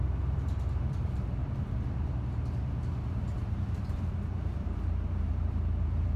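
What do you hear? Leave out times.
Isuzu Erga city bus's diesel engine running under way, heard from inside the cabin.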